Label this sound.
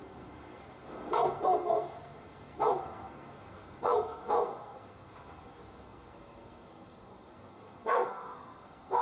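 dog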